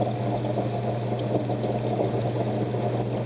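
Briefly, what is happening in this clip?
Water from an aquarium filter splashing and pouring steadily into the tank, with a constant low hum from the pump.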